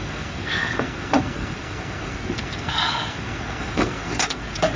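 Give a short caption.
Drinking beer from a can.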